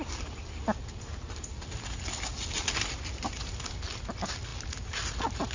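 Buff Brahma and Wyandotte hens giving a handful of short, low clucks now and then while scratching through dry leaves, the leaf litter crackling and rustling under their feet and beaks.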